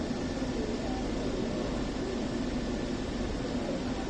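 Steady rumble and hum inside a Hong Kong Peak Tram funicular car running on its track, with no knocks or changes.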